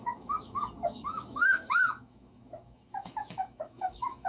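Three-week-old puppies whimpering: a run of short, high squeaks that builds to two loud yelps about two seconds in, then another run of quicker squeaks near the end.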